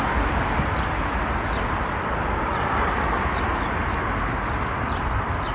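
Steady outdoor background rumble, heaviest in the low end, with faint high bird chirps dotted through it.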